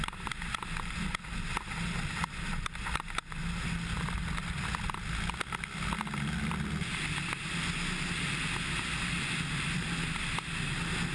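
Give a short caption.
Cessna 150's four-cylinder Continental O-200 engine and propeller running, with wind noise on the microphone.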